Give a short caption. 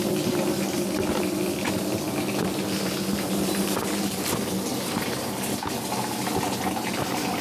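Water rushing steadily in a mountain stream, with irregular footsteps and clicks of a hiker walking on the trail and wooden footbridge planks.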